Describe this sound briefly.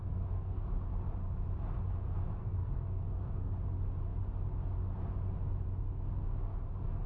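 Steady in-cabin road noise from a car driving along: a constant low rumble of engine and tyres with a steady hum underneath.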